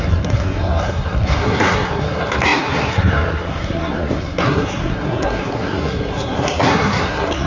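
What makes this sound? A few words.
squash ball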